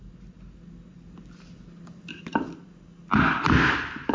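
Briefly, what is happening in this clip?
A poly mallet striking a metal leather punch, driving it through leather into a poly cutting board. The hits come in bursts of several quick strikes, each with a short ring.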